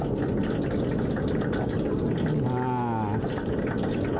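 Gas stove burner running on high, a steady low rushing noise of the flame as the frying oil is brought up to heat.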